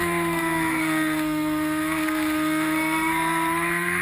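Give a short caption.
Inline-four sport bike engine at race pace, heard onboard over a steady rush of wind.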